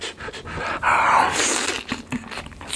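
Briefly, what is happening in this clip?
Close-miked eating of skewered Korean fish cake (eomuk): wet chewing and mouth clicks.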